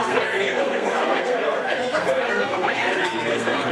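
Many people talking at once: the overlapping chatter and greetings of a congregation mingling, with no single voice standing out.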